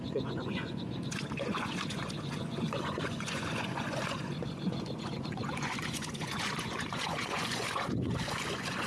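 Hands groping and splashing through shallow muddy water and soft mud, feeling for fish: an irregular run of wet slaps and splashes that gets busier and louder about two-thirds of the way through, with one heavier splash near the end.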